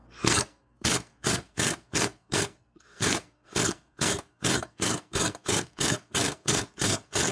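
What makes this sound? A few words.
impact wrench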